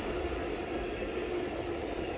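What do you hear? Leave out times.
Freight train of tank cars rolling past at close range: a continuous rumble of steel wheels on the rails with a steady hum running through it.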